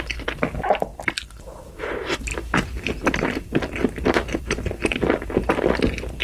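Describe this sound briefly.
Close-miked ASMR eating sounds: a person chewing and crunching a chocolate dessert.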